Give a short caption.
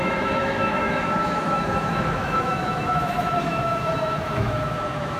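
Rubber-tyred Sapporo subway trains in an underground station.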